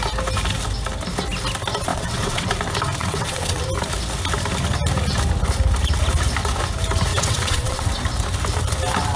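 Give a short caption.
A crowd of Pekin ducklings in a steel basin, peeping softly while their feet scrabble on the metal in a steady run of small scratching clicks.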